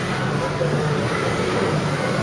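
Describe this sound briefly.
Indistinct voices murmuring over steady room hiss, with no clear words and no sharp sounds.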